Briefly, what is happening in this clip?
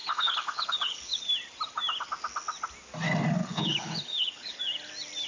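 Wild birds calling: bursts of short, high, downward-sliding chirps repeating throughout, mixed with rapid buzzy trills.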